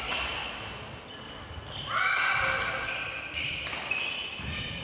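Badminton in a sports hall: a sneaker squeaking on the wooden gym floor for about a second, with several sharp smacks of rackets hitting shuttlecocks and feet landing, echoing in the hall.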